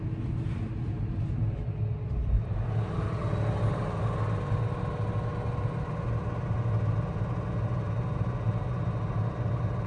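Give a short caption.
Tractor engine running steadily.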